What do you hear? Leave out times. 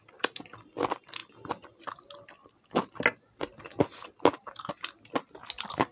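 A person chewing and biting food close to the microphone: a dense, irregular run of small clicks and crunches.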